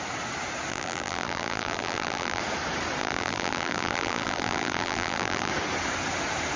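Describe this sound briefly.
Water rushing steadily: waterfalls spilling over a stone dam and a shallow creek running over rocks.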